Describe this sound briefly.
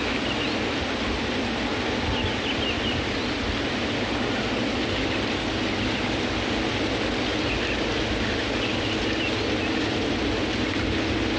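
Insects trilling steadily at a high pitch, an unbroken pulsing chorus over a faint background hiss.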